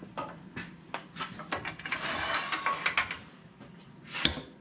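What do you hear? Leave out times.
Handling noises at a wood lathe as tools and a clear plastic centring disc are picked up.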